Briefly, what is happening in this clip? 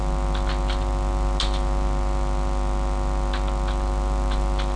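Computer keyboard being typed on slowly: single keystroke clicks and short runs of a few keys, with pauses between, over a steady background hum.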